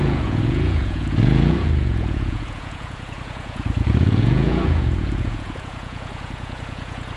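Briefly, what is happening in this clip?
Honda NC750X parallel-twin engine revved in about a dozen short bursts, its pitch rising and falling with each blip, over the steady rush of a shallow stream.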